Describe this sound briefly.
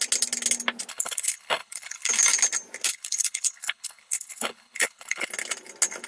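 Steel bolts and washers clicking and clinking against a steel table-leg mounting plate as they are set in place by hand. Sharp irregular clicks throughout.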